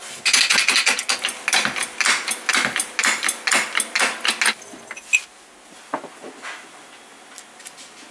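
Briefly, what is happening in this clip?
Metal clinks and taps as new sealed ball bearings are fitted onto the right angle drill's steel shaft, using a socket as a driver in a bench vise.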